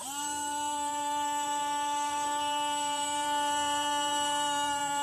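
Rechargeable portable bottle blender motor running with water in its jar: it spins up quickly right at the start, then holds a steady whine at one pitch.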